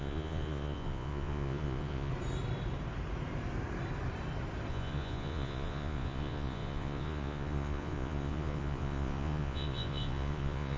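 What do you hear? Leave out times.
Dense rush-hour traffic of motor scooters and motorbikes passing through an intersection.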